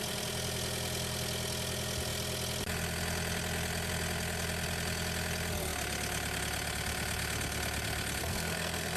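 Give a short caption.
Kubota KX080-4 excavator's diesel engine running steadily at idle, heard close up with the engine cover open.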